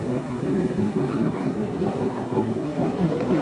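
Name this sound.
wind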